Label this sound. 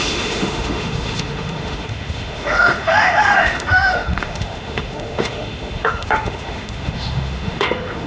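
rooster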